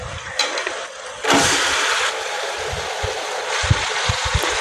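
Yogurt-marinated chicken pouring into hot oil and masala in a steel kadhai and sizzling: the hiss jumps up about one and a half seconds in as the chicken hits the pan, then keeps on steadily, with a few soft knocks near the end.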